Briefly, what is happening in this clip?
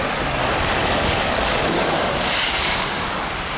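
Waves breaking and washing against a rocky shoreline, with wind rumbling on the microphone.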